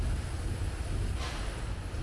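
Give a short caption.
Steady city street ambience dominated by a low rumble of road traffic.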